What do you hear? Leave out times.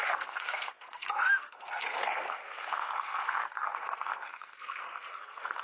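Water sloshing and gurgling against the hull of a small plastic mini pontoon boat on open water. The sound is irregular.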